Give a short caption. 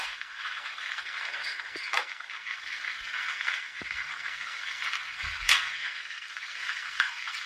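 Several motorized toy trains running around a toy track: a steady whirring rattle of small motors and wheels, with scattered clicks and knocks.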